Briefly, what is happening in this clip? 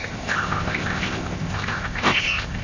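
Footsteps crunching along a dirt and gravel bush track.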